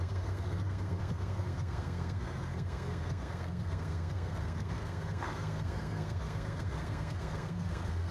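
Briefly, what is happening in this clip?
Steady low engine and tyre drone heard from inside a moving car's cabin while it drives along at road speed.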